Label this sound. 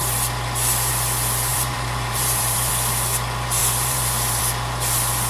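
airbrush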